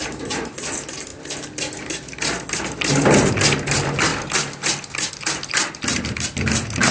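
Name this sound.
water sprayer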